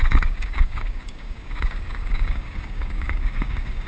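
Wind rumbling on the microphone of a camera riding a mountain bike down a rocky dirt trail, with scattered knocks and rattles from the bike jolting over loose rocks.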